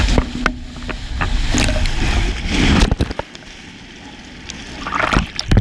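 Water rushing and sloshing down an enclosed tube water slide under a sliding rider, with scattered sharp knocks along the way. It ends in a loud splash into the pool shortly before the end.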